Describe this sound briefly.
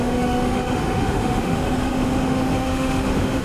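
Yamaha R6's inline-four engine with an aftermarket exhaust running at steady revs while riding, over heavy wind rush on the microphone. The engine note creeps slightly higher.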